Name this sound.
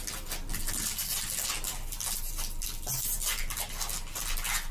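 foil wrapper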